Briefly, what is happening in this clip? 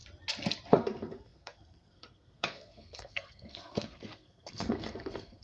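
Wooden spatula stirring a liquid soup in a large metal pot: wet sloshing with irregular scrapes and knocks against the pot.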